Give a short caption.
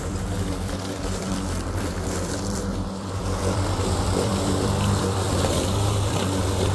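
Matrix cordless electric lawn mower, running on a 42-volt Xiaomi M365 scooter battery, with its motor and blade humming steadily as it cuts long grass.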